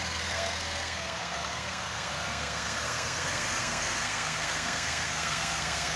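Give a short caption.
Diesel farm tractor engines, including a Massey Ferguson 385, running steadily under load as the tractors drag rear scraper blades through loose soil.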